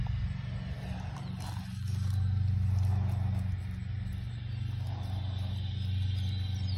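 A steady low mechanical hum, like a running engine, that swells louder for a second or so about one and a half seconds in.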